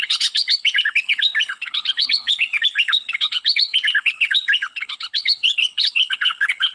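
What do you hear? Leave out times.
Bulbuls singing at a decoy cage.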